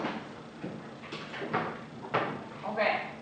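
Dry-erase marker writing on a whiteboard: a handful of short, scratchy strokes, with a brief voice in the room about two and a half seconds in.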